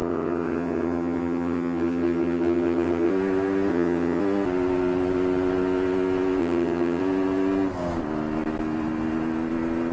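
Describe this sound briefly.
Motorcycle engine heard from on board, its pitch climbing as it accelerates.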